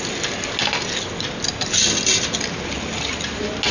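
Soaked rice being pushed off a steel plate into a stainless-steel mixer-grinder jar: grains falling into the jar and the plate clinking against its rim, in a few short rattly bursts, the loudest near the end.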